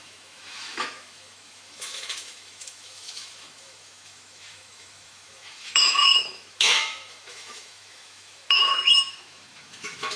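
Cookware handled in a kitchen: soft clinks and scrapes, then three loud metal clanks with a ringing tone, like a pot or pan and its lid knocked together, between about five and a half and eight and a half seconds in.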